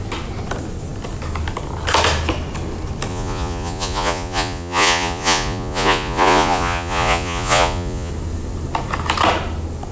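Small cardboard box being opened by hand and its paper insert and plastic blister tray slid out: irregular clicks, scrapes and crinkles of card and plastic packaging, with one sharp snap about halfway through.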